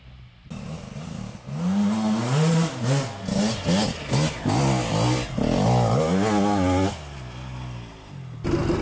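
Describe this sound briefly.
Two-stroke dirt bike engine revving up and down over and over while being ridden, its pitch rising and falling.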